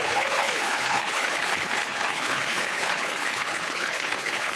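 Studio audience applauding steadily, a dense wash of many hands clapping.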